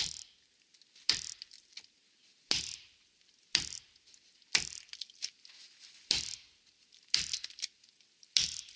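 Wetterlings Bushman axe chopping into a standing ash trunk at an angle: about nine sharp, crisp strikes, roughly one a second.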